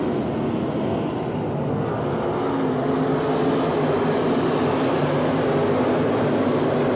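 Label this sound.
race cars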